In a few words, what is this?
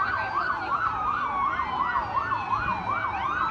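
siren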